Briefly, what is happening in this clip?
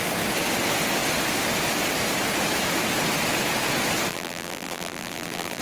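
Steady rain falling on a wet paved yard and potted plants, an even hiss that does not let up.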